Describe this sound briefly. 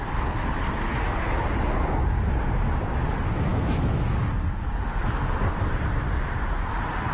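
Steady road noise from vehicles driving over the bridge, mixed with wind rumbling on the microphone, and a few faint ticks.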